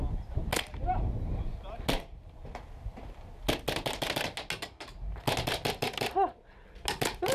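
Airsoft pistol firing: two single sharp shots, then three rapid strings of several shots each from about three and a half seconds in.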